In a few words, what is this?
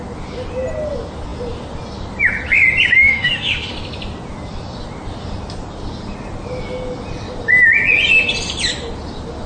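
bird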